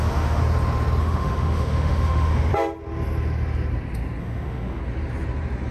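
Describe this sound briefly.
Heavy trucks' diesel engines running with a steady low rumble, with short horn blasts.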